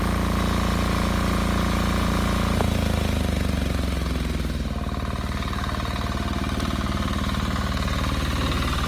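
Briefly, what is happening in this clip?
Walk-behind tiller's small engine running steadily under load as its hilling blades throw soil around a tree base.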